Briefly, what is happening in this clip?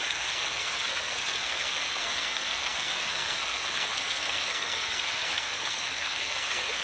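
Small waterfall pouring in several streams over rocks into a pond: a steady, even splashing with no change.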